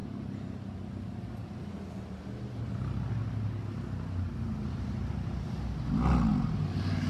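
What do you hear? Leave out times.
Lamborghini Gallardo's V10 engine running at low speed with a deep, steady note that grows louder as the car comes past.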